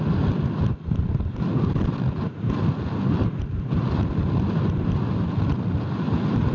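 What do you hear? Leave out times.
Wind buffeting the microphone of a high-altitude balloon payload's onboard camera: a steady low rumble that rises and falls.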